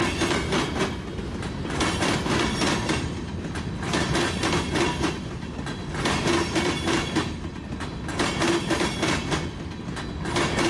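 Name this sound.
freight train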